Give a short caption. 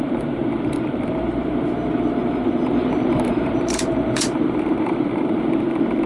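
Steady engine and road noise of a car driving, heard from inside the cabin.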